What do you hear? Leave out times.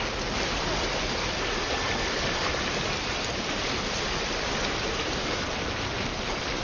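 Steady rushing of high, swift river water, an even hiss that holds unchanged throughout.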